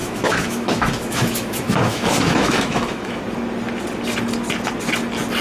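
Scattered knocks and thumps of a person moving about and handling things, with the loudest pair of knocks a little over one and a half seconds in, over a faint steady hum.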